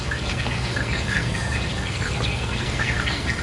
Soundscapes > Nature
Indigo extracting 10/27/2024
extracting, indigo, plants